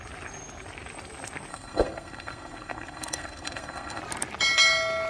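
Metal ladle striking the rim of a metal wok, ringing out with a bright metallic tone that fades over about a second, near the end. A single dull knock about two seconds in.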